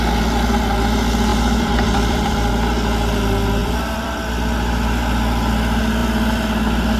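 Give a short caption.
Heavy earthmoving machine's diesel engine running steadily, with a strong low drone.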